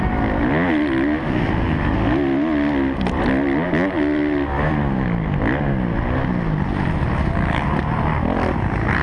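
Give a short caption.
Kawasaki KX450F four-stroke single-cylinder motocross engine, close up from a camera on the bike, revving up and falling back again and again as it is ridden hard around a dirt track.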